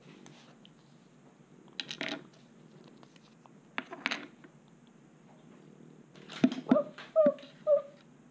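Plastic toy packaging being handled, with short crinkly plastic clicks about two and four seconds in as the halves of a plastic capsule ball are worked open. In the last two seconds comes the loudest part: a string of short, high yips, about two a second.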